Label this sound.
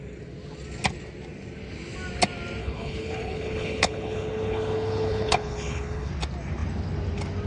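engine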